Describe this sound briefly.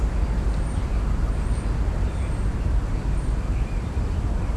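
Steady low rumble.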